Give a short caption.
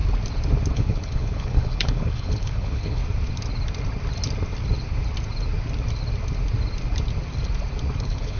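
Hearth fire crackling with scattered sharp pops, over crickets chirping in a steady high-pitched rhythm and a constant low rumble.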